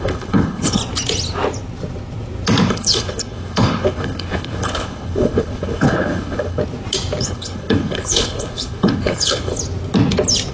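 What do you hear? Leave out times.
Ratchet of a click-type torque wrench with a socket extension, worked in short strokes.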